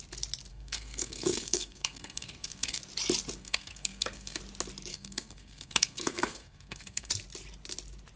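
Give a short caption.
Snap-off utility-knife blade shaving flakes off a bar of dry soap: a continuous run of crisp scraping strokes, with the brittle chips crackling as they break away.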